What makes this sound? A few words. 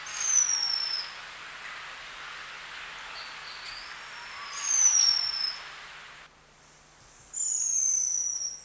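puffbird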